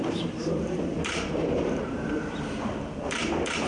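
Camera shutter clicks, three in all: one about a second in and a quick pair near the end, over a low murmur of voices.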